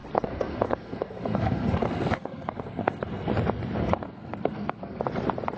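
Wind buffeting the camera microphone during a parachute descent under canopy: a steady rush broken by rapid, irregular crackling flutters.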